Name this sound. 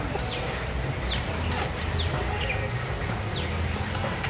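bird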